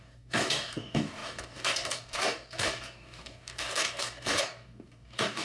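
Nerf foam-dart blasters firing: a dozen or so sharp clacks at irregular intervals.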